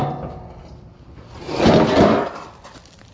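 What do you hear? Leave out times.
Debris being flipped over and set down while searching for snakes.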